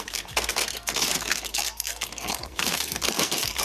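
Clear plastic bags of toy parts crinkling and rustling in the hands as they are handled and pulled out of a cardboard box: a dense, irregular run of crackles.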